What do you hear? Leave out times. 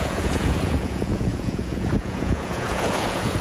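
Wind buffeting the microphone over small waves breaking and washing against a grassy shoreline, in uneven gusts and surges.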